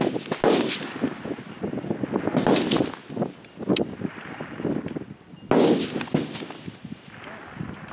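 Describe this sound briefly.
Rifle shots from several F-Class rifles on a 600-yard firing line, about a dozen cracks at irregular intervals, each trailed by an echo.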